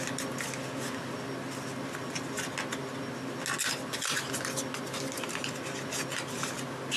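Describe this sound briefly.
Small cosmetic sample package being opened by hand: scattered paper and cardboard crinkles and clicks.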